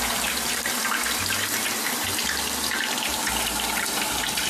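Thin potato slices deep-frying in hot oil: a steady sizzle with many small crackles.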